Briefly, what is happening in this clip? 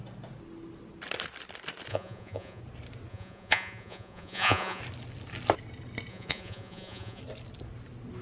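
Cooking clatter: a bowl and wooden spoon knocking and scraping against a pot as sauce is scraped into macaroni.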